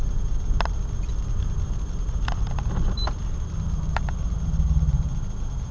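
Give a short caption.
Low, steady engine and road rumble of a car creeping through heavy traffic, heard from inside the cabin, with a few scattered sharp clicks or rattles.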